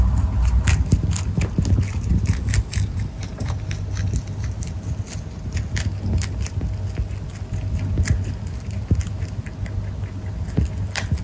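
A rabbit chewing a leafy green stalk: faint, crisp crunches and clicks at an irregular pace, with a soft low rumble right at the start.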